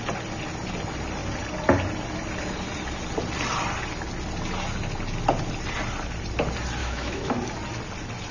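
Chicken karahi sizzling in a wok, frying in ghee that has separated at the final bhuna stage, while a wooden spatula stirs it and knocks against the pan several times.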